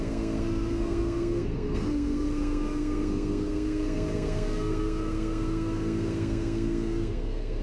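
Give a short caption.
GM LFX V6 engine in a swapped Mazda MX-5, heard from inside the cabin under hard driving: its pitch climbs with the revs and drops back at each gear change, several times over, with stretches of steadier running between.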